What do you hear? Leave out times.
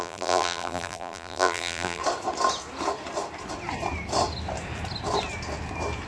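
Puppies eating from bowls: irregular chomping and crunching of food, with snuffling at the bowls.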